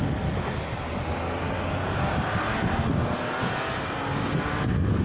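KiHa 40 diesel railcar running in the distance, a steady low rumble. From about four and a half seconds in, gusts of wind buffet the microphone.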